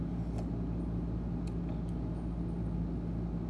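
A steady low mechanical hum, with a few faint short clicks as soup is drunk from a paper cup.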